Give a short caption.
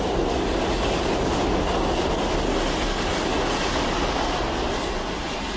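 New York City Subway 1 train of stainless-steel R62A cars pulling into an underground station.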